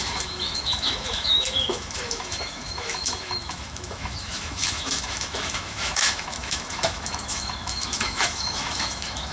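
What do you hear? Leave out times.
Two dogs playing on a wet concrete patio: scattered scrapes and clicks of paws and torn cardboard.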